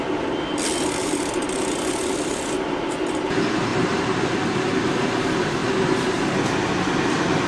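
Steady city street noise: a constant traffic rumble with a hiss that grows from about half a second in.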